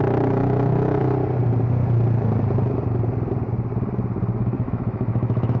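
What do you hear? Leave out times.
Motorcycle engine running while riding.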